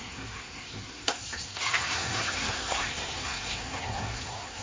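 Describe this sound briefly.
Kitchen tap running into a stainless steel sink while water and washed diced chicken are tipped from a bowl into a metal mesh sieve to drain.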